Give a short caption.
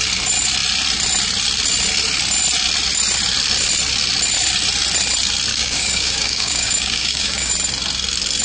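Clockwork motor of a wind-up tin toy tricycle running after release: a steady mechanical gear whirr with a high click repeating at an even pace.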